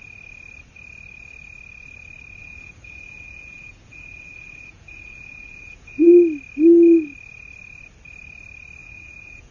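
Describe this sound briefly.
Cricket chirping in a steady, high trill broken by brief gaps, over a faint high insect hiss.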